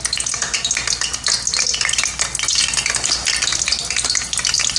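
Rabanadas, bread slices soaked in milk and egg, frying in hot oil in a pot: a dense, steady crackle of sizzling as more slices go in.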